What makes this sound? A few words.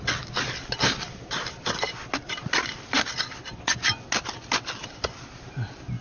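digging tool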